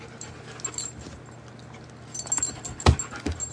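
A pet dog panting softly. A short run of clicks and knocks comes about two and a half seconds in, with one sharp knock just after three seconds, the loudest sound here.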